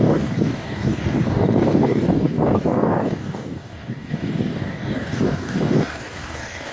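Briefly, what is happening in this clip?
Motorcycle engine running as the bike is ridden over a muddy, rutted dirt track.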